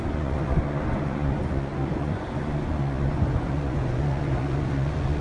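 Steady low mechanical hum with a deep rumble beneath it, even throughout.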